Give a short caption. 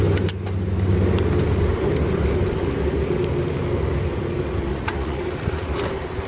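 Small motorcycle engine running steadily while riding, with wind noise on the microphone.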